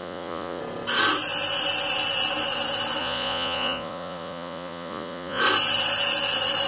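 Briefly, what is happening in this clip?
Vevor 8-inch variable-speed bench grinder running steadily.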